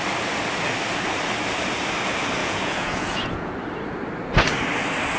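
Water rushing over a river weir: a steady, loud rush of white noise. About three seconds in the hiss turns duller, and a single sharp knock sounds near the end.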